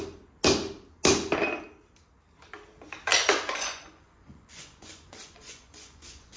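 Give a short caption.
Hand hammer striking a white-hot billet of nails on a steel anvil, forge-welding it.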